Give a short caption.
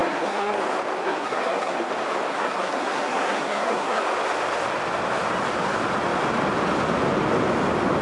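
Steady rushing and engine noise aboard a moving harbour sightseeing ship.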